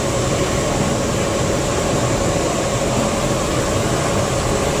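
Steady machinery hum: an even noise with a faint steady whine running under it, with no stitching strokes or clicks.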